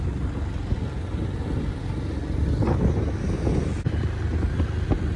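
Motorcycle riding at road speed: a steady low engine and road rumble with wind buffeting the microphone.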